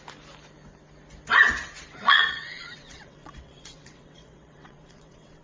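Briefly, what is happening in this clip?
A dog barking three short times.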